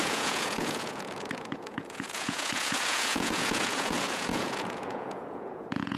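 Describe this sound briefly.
A 49-shot firework cake firing.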